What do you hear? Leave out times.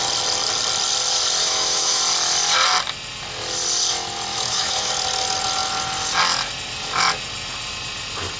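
Lathe spinning a resin-cast circuit board pen blank while a turning tool cuts it, peeling off continuous ribbons of plastic shavings: a steady, loud machine whine with cutting noise.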